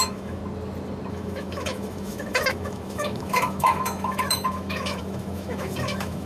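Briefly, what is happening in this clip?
Painted metal pool-table frame parts being handled and fitted together: scattered metal knocks and clinks.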